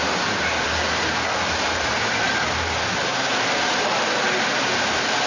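Steady rumble and hiss; the deepest part of the rumble fades about three and a half seconds in.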